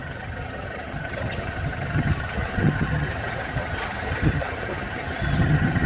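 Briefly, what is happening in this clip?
Mercedes-Benz W123 saloon's engine idling loudly and steadily.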